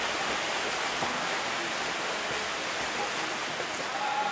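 Steady, even rushing hiss of water noise with no breaks.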